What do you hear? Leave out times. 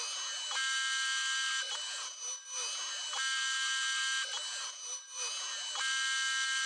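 CNC milling machine cutting pulley teeth with an end mill.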